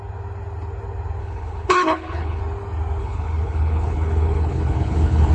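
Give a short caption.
Class 67 diesel locomotive 67024 approaching at speed.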